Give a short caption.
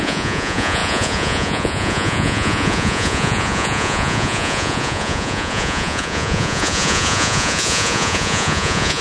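Norfolk Southern freight train of tank cars rolling past: a steady noise of steel wheels on the rails.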